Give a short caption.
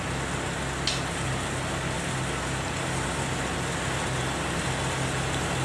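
Kubota DC93 combine harvester's diesel engine running steadily while the machine crawls on its tracks through mud.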